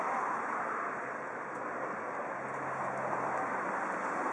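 Steam locomotive hissing steadily. A faint low hum joins about two and a half seconds in and fades about a second and a half later.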